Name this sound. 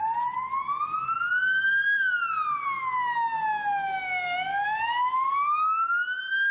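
siren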